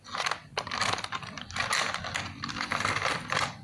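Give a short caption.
Clear plastic blister trays of action-figure packaging being handled, giving irregular light clicks and crackles.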